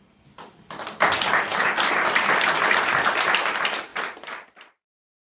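Audience applauding: a few scattered claps, then a room full of people clapping together from about a second in, fading and cutting off suddenly near the end.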